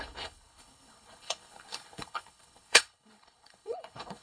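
Cardboard and plastic packaging being handled as a makeup palette is taken out of its box: scattered light knocks and rustles, with one sharp, loud snap about two and a half seconds in.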